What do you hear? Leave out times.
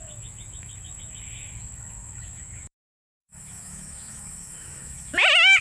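Outdoor scrub ambience: a high, steady insect drone with faint bird chirps.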